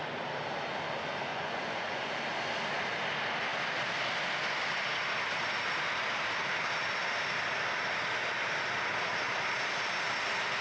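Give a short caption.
Boeing 737-500's CFM56-3 jet engines running as the airliner taxis in to its stand.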